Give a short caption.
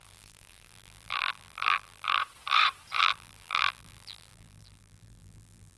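A crow-like bird cawing.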